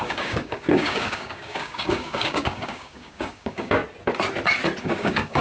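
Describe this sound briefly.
Cardboard box and molded paper-pulp packing inserts being handled and pulled out: a run of rustling and scraping, broken by sharp knocks and clicks.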